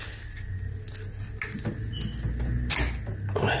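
A few light clicks as the plastic brake vacuum hose connector is twisted and pulled off the vacuum pump of a 2012 Mercedes-Benz GL350 BlueTec, the sharpest click about three seconds in, over a low steady hum.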